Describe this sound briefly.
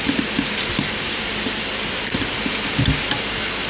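Railway station ambience: a steady hiss broken by irregular low thumps and a few faint clicks.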